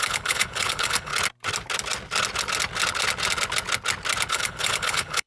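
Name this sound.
typing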